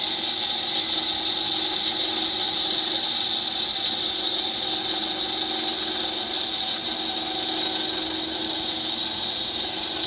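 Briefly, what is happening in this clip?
Horizontal metal-cutting band saw running with its blade cutting through a black steel pipe: a steady mechanical drone with a high-pitched whine that holds evenly throughout.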